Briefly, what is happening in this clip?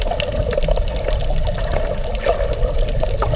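Underwater sound of a reef heard through a submerged camera: a steady, muffled watery rush with scattered faint clicks.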